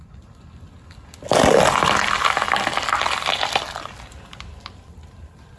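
A red bell pepper being crushed under a car tyre: a sudden crack about one and a half seconds in, then a couple of seconds of crackling and snapping as the flesh splits, dying away.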